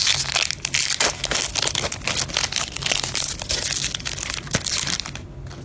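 Foil trading-card booster pack crinkling and tearing as it is opened and the cards are slid out, a dense run of crackles that dies down about five seconds in.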